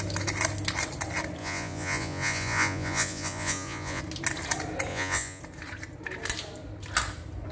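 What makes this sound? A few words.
pipe fitting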